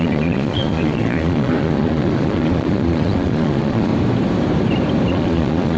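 Steady low rumbling outdoor ambience beside open harbour water, with a few faint short high chirps in the first second or so and again about five seconds in.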